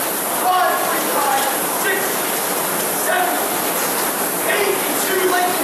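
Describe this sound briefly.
A coxswain's voice calling out continuously to a rower during a 2K test, over the steady whir of an air-resistance rowing machine's flywheel.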